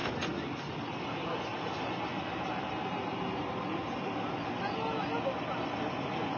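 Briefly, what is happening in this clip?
DAF SB220 single-deck bus's diesel engine running steadily, heard from inside the passenger saloon.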